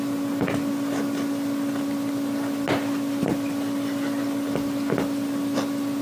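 Tambour hook punching through fabric stretched taut in an embroidery hoop, giving a scattering of short, sharp clicks, the loudest about two and a half seconds in, over a steady low hum.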